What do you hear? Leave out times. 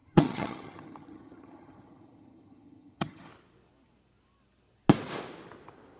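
Magnus Fireworks Neon Jungle cake firing.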